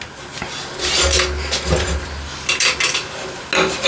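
Steel wrench clinking and clanking against a lawnmower blade bolt and the steel mower deck in a series of sharp metal knocks, the loudest near the end, while working at a seized blade bolt that won't break loose.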